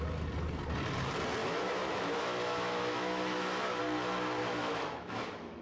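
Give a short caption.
Ford drag-race pickup doing a burnout.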